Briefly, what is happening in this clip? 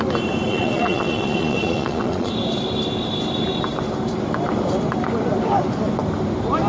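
Crowd and player chatter at a tennis-ball cricket match.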